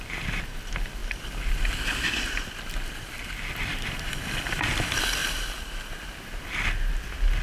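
Skis or board sliding over snow on a downhill run: a hiss that swells and fades with each turn, over a low wind rumble on the microphone. One sharp click about four and a half seconds in.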